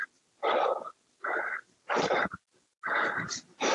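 A man's short, forceful breaths, five in a row, about one a second, pushed out with each pull of a resistance-band row.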